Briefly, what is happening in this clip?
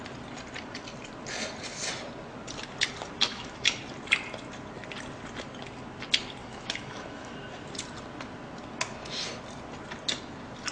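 A person chewing a mouthful of fried rice close to the microphone, with irregular sharp wet mouth clicks and smacks.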